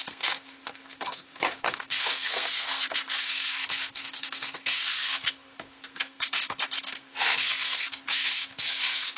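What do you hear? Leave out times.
Sped-up work sounds of hands and tools scraping and rubbing on a plywood subfloor, a dense hiss full of quick clicks, with a steady low hum underneath.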